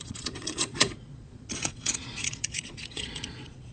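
Light, irregular clicks and taps of die-cast toy cars being handled as a small metal-bodied Matchbox tow truck is picked up from among others on a table, with the sharpest click about a second in.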